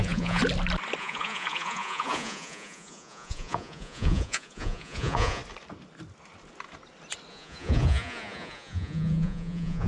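A small smallmouth bass splashes back into the river water, then scattered sharp clicks and low knocks from a fishing rod and baitcasting reel being handled.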